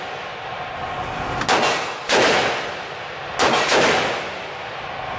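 Four gunshots on a shooting range, in two close pairs about a second and a half apart, each followed by an echoing tail.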